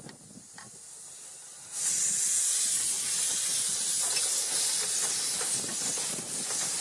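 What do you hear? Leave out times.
Narrow-gauge steam locomotive 'Sea Lion' letting off a loud, steady hiss of steam from its open cylinder drain cocks as it moves.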